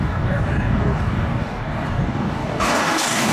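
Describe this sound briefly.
Spectators murmuring.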